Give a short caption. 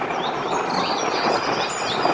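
A vehicle travelling along a hill road: steady road and wind noise, with short high chirps recurring above it.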